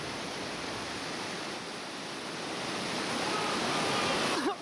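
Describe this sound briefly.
Whitewater rapids of a river rushing steadily.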